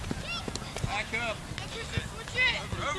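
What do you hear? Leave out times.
Shouts from youth soccer players and sideline spectators on an open field, a few short calls at a time, over a steady low rumble, with a few sharp thuds.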